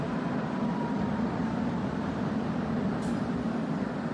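Korail commuter electric multiple-unit train running past along a station platform: a steady rumble of steel wheels on the rails, with one brief sharp click a little over three seconds in.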